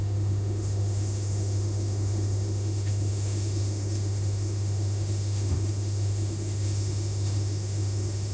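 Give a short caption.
Induction cooktop running under a frying pan: a steady low electrical hum with a constant fan-like hiss over it.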